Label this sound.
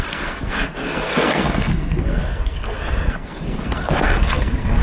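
water splashing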